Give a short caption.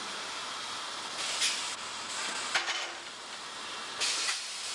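Shop hiss around a Pedrick rotary compression bending machine being readied for a bend.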